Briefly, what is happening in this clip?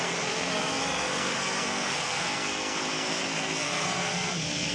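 Ferrari D50's V8 racing engine running hard, its pitch rising and falling again and again through acceleration and gear changes.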